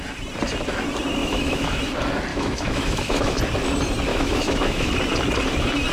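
Mountain bike riding fast along a dirt singletrack: a steady rush of tyre noise and wind on the helmet-mounted camera's microphone, with small rattles and clicks from the bike. It builds over the first second, then holds.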